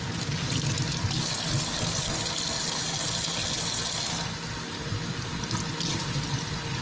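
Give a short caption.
Kitchen faucet running into a stainless steel sink as artichokes are rinsed under the stream.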